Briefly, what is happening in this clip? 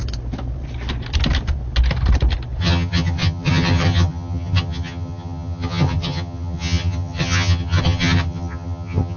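Typing on a computer keyboard: irregular runs of key clicks.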